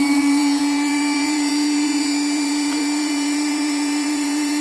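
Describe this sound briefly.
Electric rotary tool with a grinding stone running at about 18,000 rpm.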